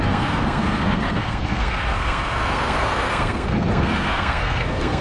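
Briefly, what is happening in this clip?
Wind rushing over the microphone during a downhill ski run.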